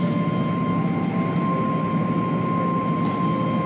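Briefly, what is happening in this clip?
Automatic tunnel car wash heard from inside the car: a steady rush of water spray and hanging cloth strips sweeping over the windshield and body.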